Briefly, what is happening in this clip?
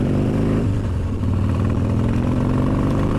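Motorcycle engine accelerating up through the gears.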